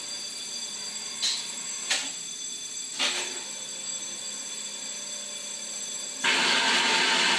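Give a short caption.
Maac 4860 thermoforming machine running with a steady hum and fixed tones, and a few short sharp sounds.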